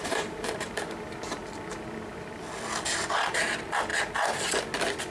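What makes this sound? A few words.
scissors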